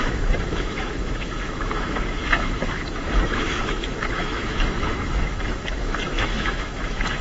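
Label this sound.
kayak paddling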